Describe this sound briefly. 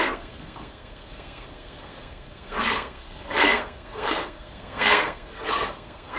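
A woman's faint, quick rhythmic breathing during a seated twisting kriya.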